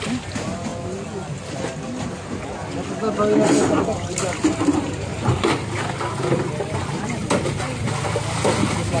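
Background voices of several people talking, with a handful of sharp knocks in the middle and a low engine hum that builds in the second half.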